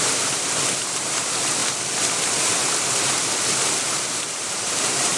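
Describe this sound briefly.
Waterfall pouring onto stones: a steady rush of falling water, strongest in its high hiss, swelling slightly now and then.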